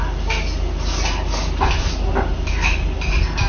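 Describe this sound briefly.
Chopsticks clicking and tapping against a rice bowl and dishes during a meal, a scatter of small ticks over a steady low hum.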